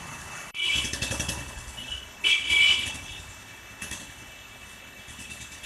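Motorbike engine running close by, with a horn honking briefly about two seconds in and again for about half a second shortly after, over street traffic noise.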